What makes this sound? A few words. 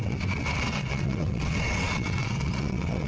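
engine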